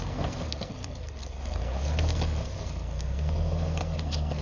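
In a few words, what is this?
vehicle engine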